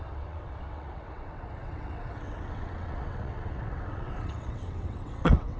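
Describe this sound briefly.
Steady low rumble of motor vehicles running.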